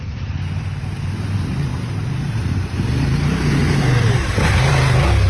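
Off-road motorcycle engine running and revving as the bike rides through a creek crossing, its pitch rising and falling with the throttle. About four and a half seconds in, a loud rush of noise as the bike passes close.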